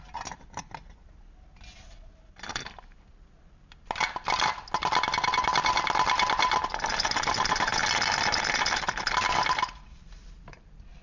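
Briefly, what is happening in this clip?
Plastic toy figures and toy food clicking and knocking as they are handled and set into a metal muffin tin.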